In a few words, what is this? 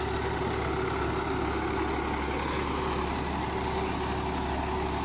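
tractor engine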